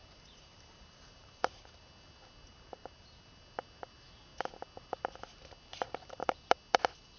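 Dogs barking: short, sharp barks, a few scattered at first, then a quick irregular run of barks from about halfway through.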